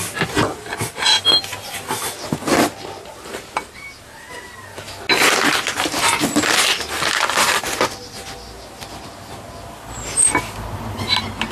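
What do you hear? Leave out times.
Hydraulic bottle-jack press pushing a rubber bushing through the eye of an aluminium Audi A8 upper control arm.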